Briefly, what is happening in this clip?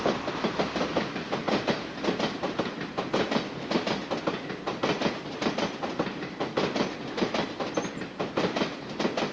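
Long train of sleeper coaches of the limited express Fuji passing over the crossing, its wheels clattering rhythmically over the rail joints.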